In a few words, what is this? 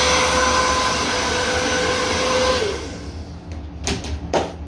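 hair dryer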